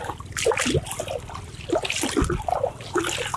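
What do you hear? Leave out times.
Water trickling and splashing in an irregular run of small splashes and drips.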